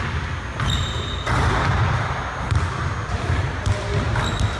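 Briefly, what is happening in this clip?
Basketball bouncing on a hardwood gym court, a string of sharp impacts ringing in the large hall.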